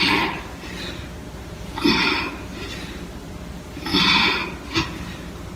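Heavy breathing of a woman doing dumbbell squats: a strong breath about every two seconds, in time with the squats, each followed by a softer one. A short click about four and a half seconds in.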